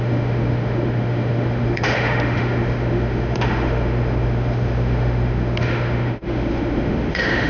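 Two sharp, ringing pings of a metal bat hitting ground balls, each followed a second or so later by the smaller pop of the ball into a leather glove, over a steady hum of a large indoor hall.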